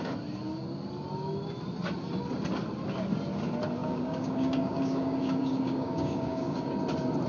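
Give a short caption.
Electric tram pulling away and gathering speed, its traction motors whining in several rising tones that level off as it reaches cruising speed, over a steady wheel-on-rail rumble with a few clicks. The sound grows gradually louder.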